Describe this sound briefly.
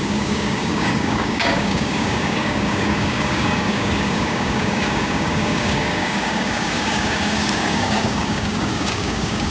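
Heavy diesel machinery running steadily with a constant low hum, broken by several sharp knocks.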